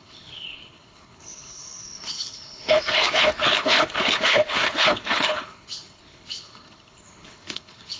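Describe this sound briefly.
Wood being struck by hand.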